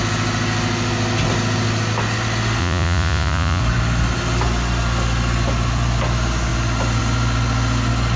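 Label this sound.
excavator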